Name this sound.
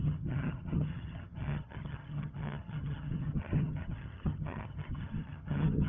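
footsteps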